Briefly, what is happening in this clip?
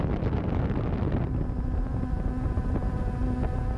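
Wind noise on the onboard GoPro microphone of a flying DJI Phantom 2 quadcopter, mixed with the buzz of its propellers.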